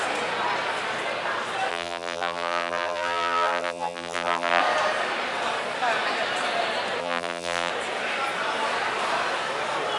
L'Aquila, Piazza Regina Margherita - 2017-06-08 08-Pzza Regina Margherita